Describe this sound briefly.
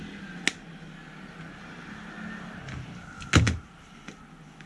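Small plastic clicks of a CFexpress card being seated in a Nikon D500's card slot and the slot door snapping shut, amid handling noise.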